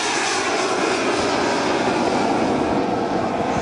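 Jet engine noise of a large radio-controlled model de Havilland Comet 4 airliner climbing away after a low pass: a loud, steady rushing whine whose highest part fades as it recedes.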